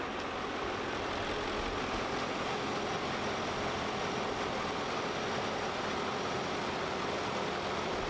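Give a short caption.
BMW E39 M5's V8 engine idling, with the replacement variable-speed auxiliary electric fan spinning in front of the radiator, a steady rush of air over the engine hum.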